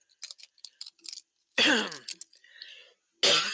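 A woman clears her throat twice: a loud rasp with a falling pitch about one and a half seconds in, and a second, harsher one near the end. A few faint light clicks come before.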